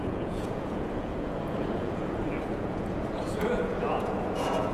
B-Ebene, Am Hauptbahnhof, Frankfurt am Main, Deutschland - Entrance of the Station in Corona Times
The recording is made in the entrance hall of the main station next to the doors through which the passengers enter the station. Very quiet.